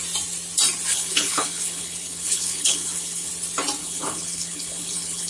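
Onion slices sizzling in hot ghee in a pressure cooker as they fry toward golden brown, stirred with a steel ladle that scrapes and clinks against the pot about once a second. A steady low hum runs underneath.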